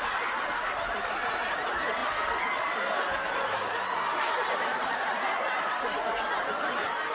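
Studio audience laughing, many voices at once in one long, unbroken wave of laughter.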